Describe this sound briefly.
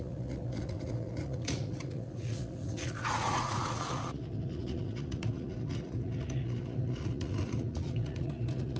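A pen scratching as a paper pattern is traced onto leather.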